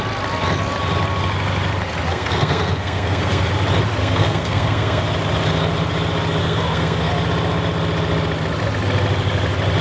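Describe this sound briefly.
Big diesel engine of a pulling semi truck running at idle after its pull, a steady deep hum that shifts slightly a couple of times.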